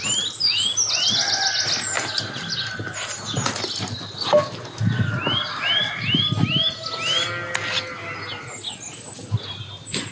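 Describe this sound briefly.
Small birds chirping in short runs of quick curved calls that recur throughout, with scattered small clicks and knocks.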